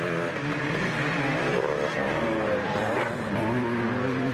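Several vintage motocross bike engines revving through a corner, their pitch rising and falling as the throttles open and close.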